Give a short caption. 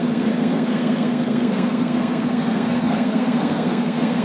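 Steady machine hum with a strong low drone, unchanging throughout.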